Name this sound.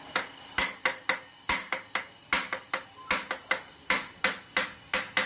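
hammer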